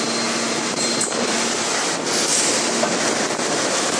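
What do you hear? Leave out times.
Steady, loud mechanical roar of a 5000-ton hydraulic forging press in operation while it works a red-hot forging, with a faint hum and scattered sharp clicks and crackles throughout.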